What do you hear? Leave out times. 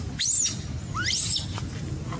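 Baby macaque crying.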